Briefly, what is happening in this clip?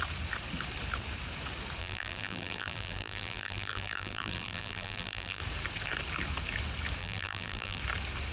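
Two young raccoon dogs crunching dry kibble: irregular crisp crunches and clicks, some sharper than others, over a steady low rumble.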